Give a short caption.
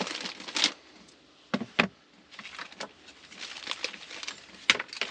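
Small objects being handled and rummaged through: scattered clicks, taps and rustling.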